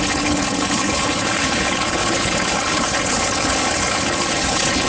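Steel pot of pasta water at a rolling boil, bubbling steadily, while spaghetti is lifted out and water streams off it back into the pot.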